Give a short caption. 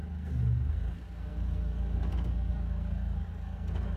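Hangcha CPYD18 forklift's spark-ignition engine idling steadily; a couple of times later on the engine speed rises briefly as the hydraulic levers are worked.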